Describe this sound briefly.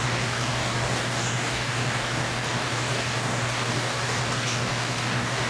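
Steady outdoor background hiss, like light rain or running water, over a low steady hum.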